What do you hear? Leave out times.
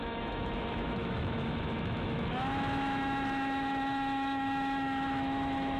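Beta 1400 RC model airplane's motor and propeller running steadily, heard from a camera on board, over a rushing wind noise.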